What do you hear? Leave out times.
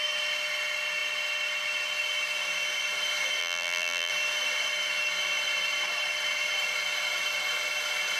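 Laser engraving machine running as it marks a steel gun receiver.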